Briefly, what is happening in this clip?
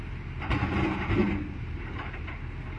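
Kobelco hydraulic excavator's diesel engine running steadily, with several louder bursts of harsh mechanical clatter and scraping as the machine works its bucket against the slope.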